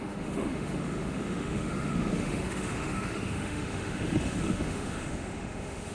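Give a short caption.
A small motorbike engine running steadily while riding along a street, with road noise.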